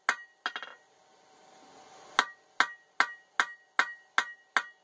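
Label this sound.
hammer on anvil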